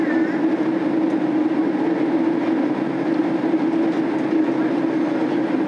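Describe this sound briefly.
Steady in-flight cabin noise of a Boeing 767-300 airliner: an even drone of jet engines and airflow with a strong, constant low hum.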